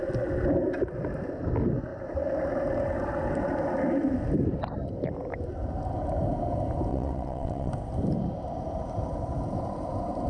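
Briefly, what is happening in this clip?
Muffled underwater sound picked up through an action camera's waterproof housing while snorkelling.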